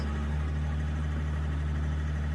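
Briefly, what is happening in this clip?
An engine running steadily with a low, even hum.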